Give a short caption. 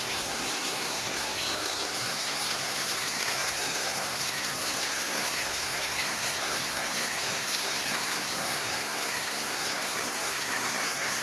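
Heavy tropical rain pouring steadily onto a concrete driveway and garden foliage: a dense, unbroken hiss.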